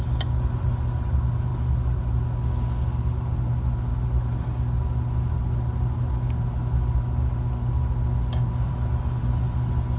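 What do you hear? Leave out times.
An appliance motor runs with a steady low hum and a thin high whine.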